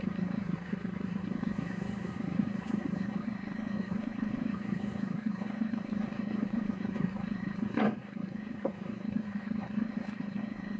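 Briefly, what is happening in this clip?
2003 Vauxhall Corsa C SXi engine sounding through its twin-tip exhaust. It idles steadily, with a single sharp click.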